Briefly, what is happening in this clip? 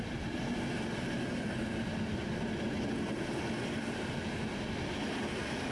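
Passenger train hauled by a class 383 Siemens Vectron electric locomotive running through the station.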